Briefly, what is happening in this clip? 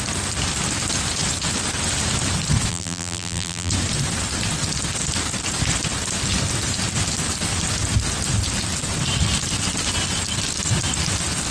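Steady rain falling, a constant hiss with many small drop patters.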